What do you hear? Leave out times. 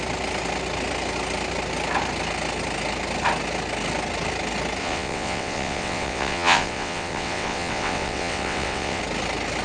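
Mobile crane's diesel engine running steadily with a constant whine. Three sharp knocks come late on.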